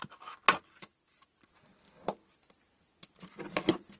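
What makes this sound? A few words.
utility knife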